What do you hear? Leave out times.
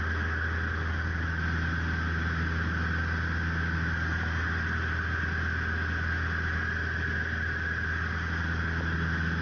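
Cessna 152's 110 hp four-cylinder Lycoming engine and propeller droning steadily in flight, heard from inside the cabin.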